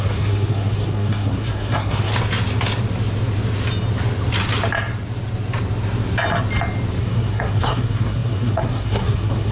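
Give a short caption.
A steady low hum runs throughout.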